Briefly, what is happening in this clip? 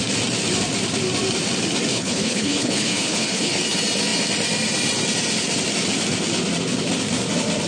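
Marching band drum line of snare and larger marching drums playing a fast, steady, continuous beat.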